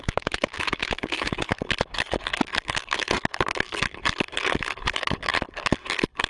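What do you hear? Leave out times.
Handling noise from a GoPro worn by a dog as it runs and plays fetch.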